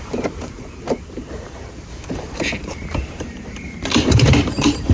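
Small clicks and rattles, then about four seconds in a small moped scooter engine starts: a couple of short bursts, then it keeps running steadily.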